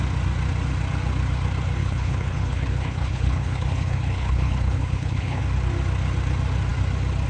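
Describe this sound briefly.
Diesel engines of heavy earthmoving machinery, a small crawler bulldozer and a dump truck, running steadily at low revs with a deep, even chug.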